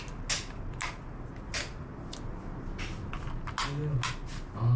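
Wall switches on a switchboard flicked on and off one after another, a string of sharp clicks about two a second, as the switches are tried to get the ceiling fan running.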